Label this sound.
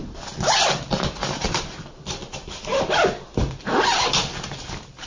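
zipper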